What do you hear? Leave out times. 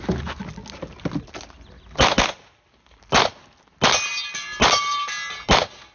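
Pistol fire in a practical-shooting stage.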